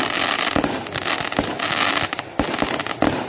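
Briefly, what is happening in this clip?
Fireworks display: a dense, irregular run of sharp bangs from shell bursts with crackling between them, going on without a break.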